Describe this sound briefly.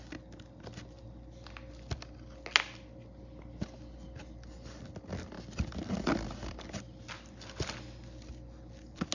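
Plastic toy animal figures being shifted and knocked together in a cardboard box: irregular clacks, scrapes and rustling, with a few sharper knocks.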